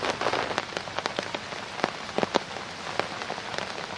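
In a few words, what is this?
rain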